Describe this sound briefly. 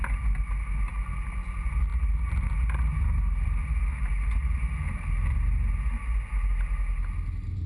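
Polaris RZR side-by-side's engine running as it works over a rocky trail, with a few knocks.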